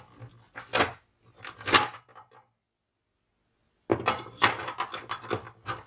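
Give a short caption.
Rusty metal lawn mower parts (muffler, pulley, bolts, springs) clattering and clinking as they are set down in a plastic tub, in two bursts.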